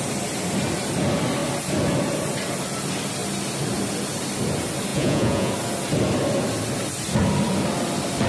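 Loud, steady roar and hiss of forging-shop machinery, with no distinct hammer blows.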